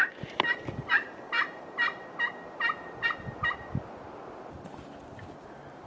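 A series of about ten turkey yelps, roughly two a second, lasting about four seconds and then stopping.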